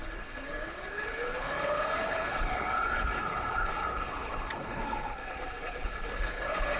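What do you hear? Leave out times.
Electric motor of a custom-built electric Puch Maxi moped whining under way.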